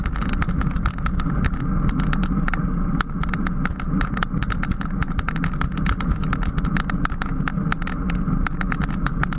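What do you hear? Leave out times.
Steady wind and road noise from a bicycle ridden at race speed in a criterium, with constant rapid clicks and rattles over it.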